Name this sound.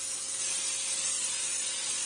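cooking spray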